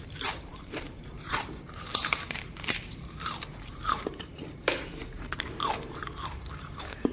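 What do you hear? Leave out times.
Biting and chewing a deep-fried scorpion close to the microphone: irregular, sharp, crackling crunches of its crisp fried shell.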